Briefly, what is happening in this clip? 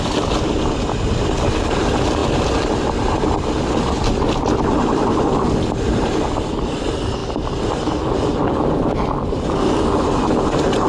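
Fat-tyre mountain bike rolling fast down a dirt trail covered in dry leaves: continuous tyre rumble and trail rattle.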